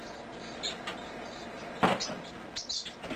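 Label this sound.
oven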